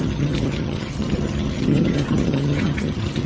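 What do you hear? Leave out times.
Steady rain falling.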